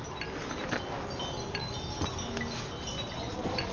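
Hanging chimes tinkling lightly and irregularly: scattered, short, high clear notes over a soft steady background.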